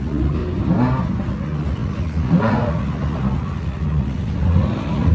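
Supercar engines revving as an Audi R8 pulls away and a Ferrari 360 Spider rolls in at low speed. The engine note is blipped up and back down three times, about a half, two and a half and four and a half seconds in, over a steady low engine note.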